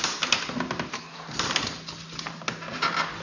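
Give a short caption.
Plastic air intake runner and tubes being handled and pressed into place on an engine: irregular clicks, creaks and rustling of plastic and rubber.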